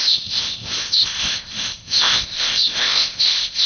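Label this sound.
bird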